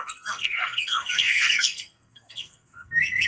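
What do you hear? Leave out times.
Many aviary birds, mynas and small parrots, calling at once: a dense, shrill chatter of squawks and chirps.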